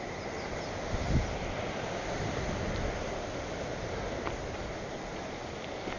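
Wind buffeting the microphone over the rumble of mountain bike tyres rolling on a dirt road, with a single jolt about a second in as the bike hits a bump.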